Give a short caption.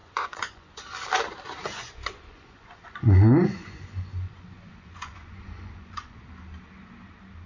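Roco model railway coach being worked out of its white foam packaging insert by hand: faint, irregular scraping, rubbing and small clicks of foam and plastic.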